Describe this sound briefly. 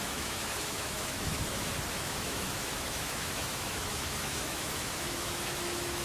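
Steady, even hiss of noise, like rain or a white-noise track.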